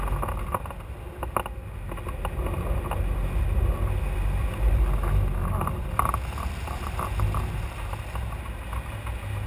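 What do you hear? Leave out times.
Wind rushing over a camera microphone mounted on a hang glider in flight.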